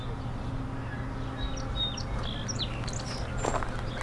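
Small birds chirping: a string of short, high chirps starting about one and a half seconds in, over a faint steady low hum.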